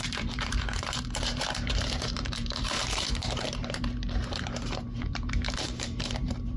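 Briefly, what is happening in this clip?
Foil wrapper of a Pokémon trading card booster pack crinkling and being torn open by hand.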